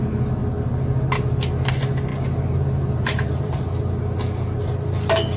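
Scattered light clicks and rustles of plastic pop-up drain parts being handled and fitted together, over a steady low hum.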